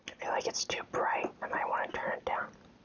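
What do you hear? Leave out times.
Soft whispering mixed with the rustling, scraping and clicking of a thin plastic tray of mini mochi ice cream being opened and handled close to the microphone, in irregular bursts with quiet gaps between.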